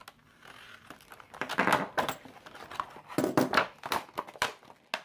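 A True Utilities Jackknife slicing open a stiff plastic blister pack, the plastic crinkling and crackling in several bursts, loudest about one and a half and three and a half seconds in.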